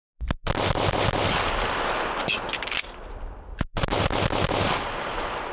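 Semi-automatic pistol fired rapidly, shot after shot in quick succession, in two runs split by a brief break about three and a half seconds in, trailing off near the end.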